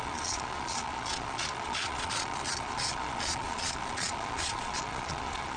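Scissors cutting through fabric in a run of about a dozen quick snips, roughly three a second, followed near the end by a single soft thump.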